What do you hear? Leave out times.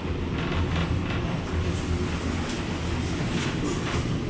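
A 1988 KONE traction elevator car travelling in its shaft, a steady low rumble with light rattles.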